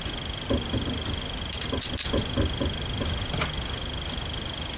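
Small steel tank brackets and rubber mounts being handled and fitted together: soft fumbling, then three sharp clicks in quick succession about one and a half seconds in as the metal parts knock together. A faint steady high-pitched whine runs underneath.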